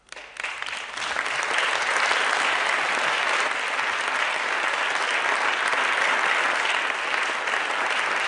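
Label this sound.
audience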